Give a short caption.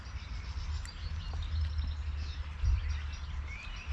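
Small clicks and rustles of chainsaw carburetor parts being handled, over a steady low rumble and faint birdsong.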